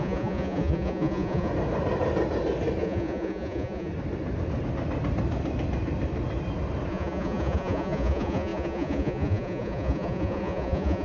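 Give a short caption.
Freight cars of a passing Norfolk Southern mixed freight train rolling by at steady speed: a continuous rumble of steel wheels on the rails with a running clickety-clack of wheel clicks.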